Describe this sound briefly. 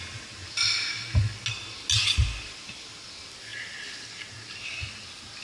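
Knife and fork clinking and scraping against a dinner plate: a few sharp clinks with short scrapes between them.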